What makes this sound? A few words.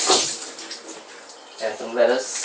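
water tap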